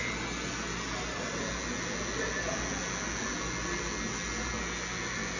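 Cordless electric hair clipper running steadily as its blade trims short hair at the nape of the neck: a constant buzz and hiss with no break.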